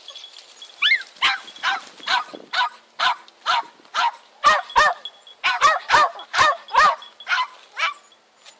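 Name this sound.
dog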